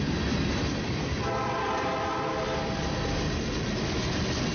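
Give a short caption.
Freight train of tank cars rolling slowly past, a steady rumble with wheels clacking over the rail joints.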